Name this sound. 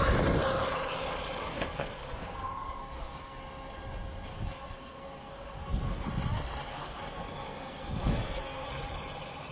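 RC boat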